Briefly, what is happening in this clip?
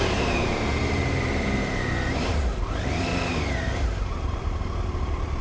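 Motorcycle engine under way.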